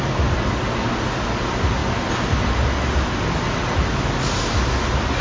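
Steady low rumble and hiss of background noise, with a few faint clicks.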